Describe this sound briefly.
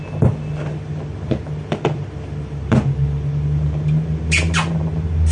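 A house cat moving right up against the microphone: a few faint taps and clicks.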